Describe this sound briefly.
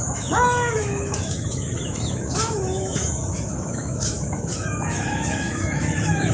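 Domestic chickens calling.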